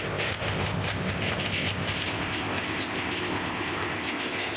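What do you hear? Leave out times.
Kubota rice combine harvester running at work, its engine giving a steady low drone under the noise of the machine.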